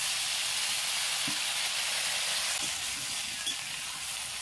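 Freshly washed, wet pumpkin stems, taro and potato sizzling loudly in hot oil in a kadai, just after being tipped in, with a few small pops. The sizzle eases slightly about three seconds in.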